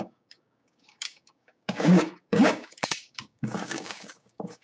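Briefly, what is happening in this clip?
Sealed cardboard hobby box being opened by hand.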